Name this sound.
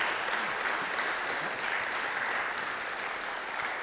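applause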